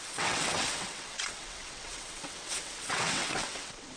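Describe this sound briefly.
Shovel scooping sandy soil and throwing it onto the dugout's tarp-covered roof.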